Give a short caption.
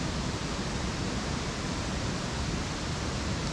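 Campfire of split logs burning.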